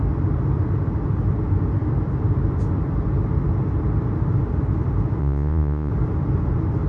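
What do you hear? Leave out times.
Steady cabin roar inside an Airbus A220-300 in flight: the low rush of airflow and the aircraft's Pratt & Whitney geared turbofans at an even level, with a few faint ticks scattered through it.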